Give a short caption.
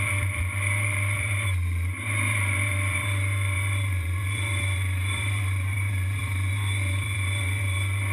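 Engine of a tracked Kanga Kid mini skid steer running steadily, heard close up from on the machine.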